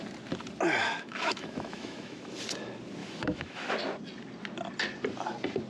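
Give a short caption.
Scattered knocks and clicks of fishing gear (rod, reel and landing net) being handled on a plastic fishing kayak.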